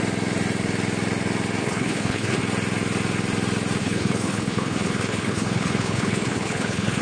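A small engine running steadily at one constant speed, with water gushing and splashing onto a flooded field.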